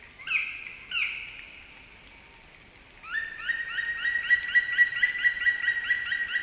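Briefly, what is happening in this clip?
Black woodpecker calling: two single calls.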